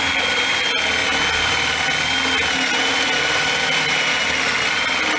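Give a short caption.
Parkside cordless hammer drill-driver in drill mode at speed 2, running steadily under load as a 32 mm Forstner bit bores through a wooden board.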